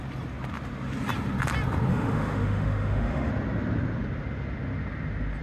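Low, steady rumble of a motor vehicle running nearby, swelling about one and a half seconds in and then holding, with a few faint clicks.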